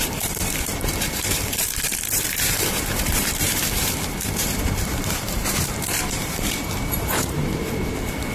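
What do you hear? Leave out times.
Bubble wrap and plastic film crinkling and crackling as they are handled and pulled off a bottle.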